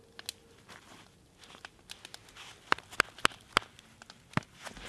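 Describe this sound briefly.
Deer bones being handled on a wooden stump: soft rustling and crackling.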